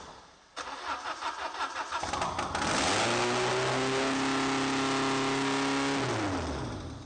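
Peugeot XU9J4 1.9-litre 16-valve four-cylinder, with no exhaust fitted, cranking on the starter and catching about two seconds in. It races up to a steady, really high idle for a few seconds, then falls in pitch and stops near the end.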